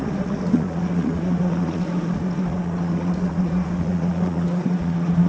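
A fishing boat's outboard motor running steadily at low speed, one even engine tone, with wind buffeting the microphone.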